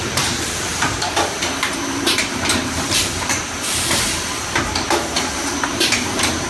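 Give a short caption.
Paper baking-cup forming machine running, a continuous mechanical clatter with repeated sharp knocks from its forming mechanism over a steady hiss.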